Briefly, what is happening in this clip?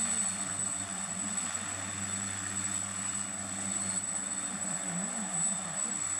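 The two Turbomeca Astazou turboprop engines of an FMA IA-58 Pucará running with the aircraft standing still: a steady high turbine whine over the wavering drone of both propellers.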